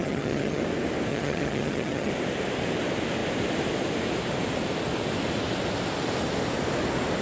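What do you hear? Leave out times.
Ocean surf breaking and washing over a rocky shore.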